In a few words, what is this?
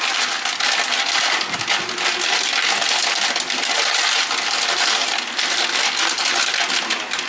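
plastic packet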